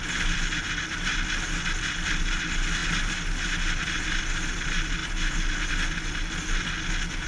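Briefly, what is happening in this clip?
Steady road noise of a car cruising at highway speed: tyre hum and rushing wind, unbroken throughout.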